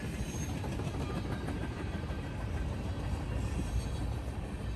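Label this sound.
freight train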